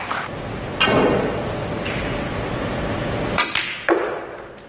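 Snooker cue striking the cue ball about three and a half seconds in, followed quickly by sharp clicks of ball hitting ball, three clicks in all within half a second, over the faint hush of the arena.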